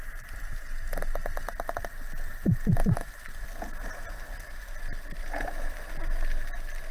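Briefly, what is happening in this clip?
Underwater sound through a camera housing mounted on a speargun: a faint steady high tone under scattered clicks and knocks from the gun and diver's gear.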